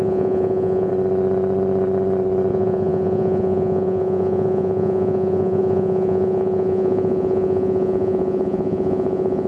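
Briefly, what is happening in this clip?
Nissan 350Z's 3.5-litre V6 idling steadily through its exhaust shortly after a cold start, with no revving.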